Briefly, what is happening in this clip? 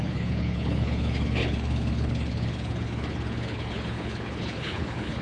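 Steady low drone of a ship's engine running while the vessel is under way.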